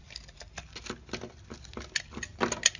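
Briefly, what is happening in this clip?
A utility knife blade shaving and cutting into a dry, crumbly bar of soap.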